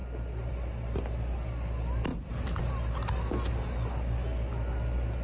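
Fireworks display: a few sharp bangs from aerial shells launching and bursting, about five of them between one and three and a half seconds in, over a steady low rumble.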